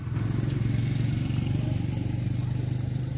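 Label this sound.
engine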